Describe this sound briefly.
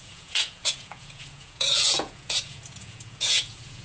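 Metal tongs scraping and clacking against a metal wok as fried rice vermicelli is stirred and tossed: irregular clusters of sharp clicks and scrapes over a low steady hum.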